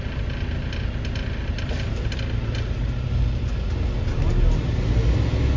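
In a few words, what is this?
truck engine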